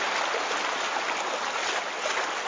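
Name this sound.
water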